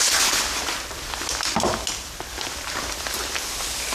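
Tool-handling noise at a wheel hub: a brief rustle, then a few light metallic clinks and one dull knock about two seconds in, as a long torque wrench and socket are worked on the front axle nut.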